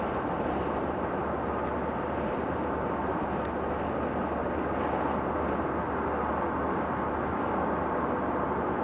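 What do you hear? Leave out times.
Steady road and engine noise inside a moving car's cabin: tyre roar over a low engine hum.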